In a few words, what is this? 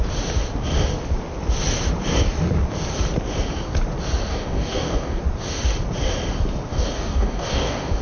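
breathing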